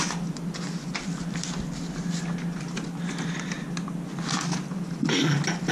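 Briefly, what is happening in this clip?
A puppy chewing and pawing at paper banknotes: scattered crinkles and rustles of paper, a few sharper than the rest, over a faint steady hum.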